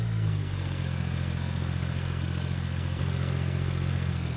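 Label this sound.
car engine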